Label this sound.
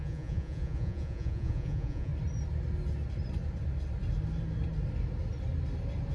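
car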